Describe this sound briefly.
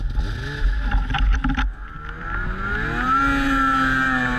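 Snowmobile engine ticking over.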